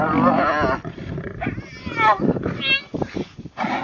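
Spotted hyenas and lions at a contested kill. High, wavering calls fill the first second, over lower growling, and a single call rises and falls near three seconds. A few short sharp sounds follow near the end.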